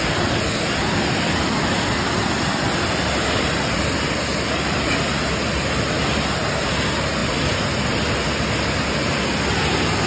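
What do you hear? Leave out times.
Pressure-washer lance spraying a high-pressure jet of water onto a dirt bike's frame and engine.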